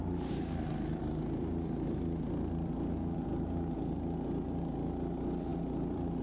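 Husky mini snowmobile's small petrol engine running steadily under heavy load as it ploughs through deep, loose snow: straining but pushing on. Two brief hisses, about half a second in and near the end.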